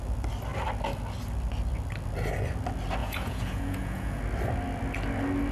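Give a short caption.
A person eating instant cup noodles.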